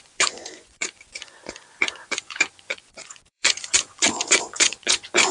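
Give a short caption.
Bonsai tools working through a trident maple's root ball: a fast, irregular run of small clicks and scratches as old soil is raked out and the roots are picked at.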